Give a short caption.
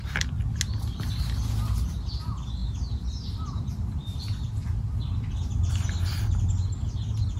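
Birds chirping, in several clusters of quick high notes, over a steady low background rumble.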